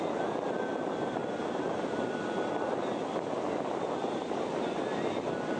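Steady rushing of floodwater pouring through a dam spillway, an even, unbroken noise at a constant level.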